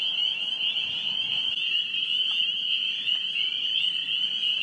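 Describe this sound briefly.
Steady, high-pitched trilling chorus of field insects that holds unbroken throughout.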